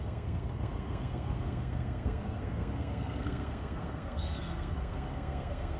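Street traffic: vehicle engines running in a steady low rumble, with a brief higher-pitched sound near the end.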